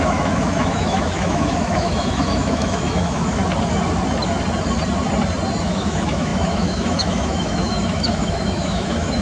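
Outdoor ambience: a steady low rumble like distant traffic, with a few faint high bird chirps in the second half.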